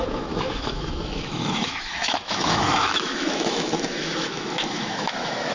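Skateboard wheels rolling on concrete, with sharp clacks of the board striking the surface: the loudest about two and a half seconds in, and two more near the end. The rolling rumble drops away after about three seconds.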